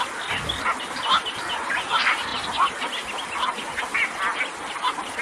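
Black-crowned night herons calling together, many short overlapping calls several a second.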